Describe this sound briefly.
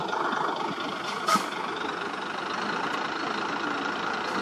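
Dump truck's diesel engine running while its raised bed tips a load of soil.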